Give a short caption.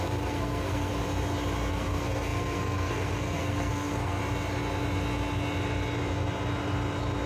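A steady low electrical hum over quiet room tone.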